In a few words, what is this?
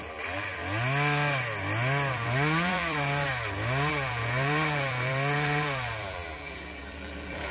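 chainsaw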